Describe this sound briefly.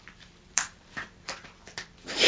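Swim cap being stretched and pulled down over the head by hand: scattered rubbery rustles and small clicks.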